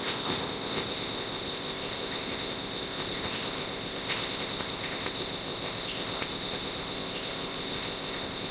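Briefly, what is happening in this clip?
Steady chorus of night insects such as crickets, a shrill pulsing trill at two high pitches.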